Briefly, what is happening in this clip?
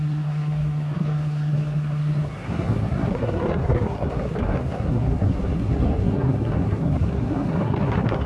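Suzuki DT30 two-stroke three-cylinder outboard motor running steadily at speed, driving an inflatable boat.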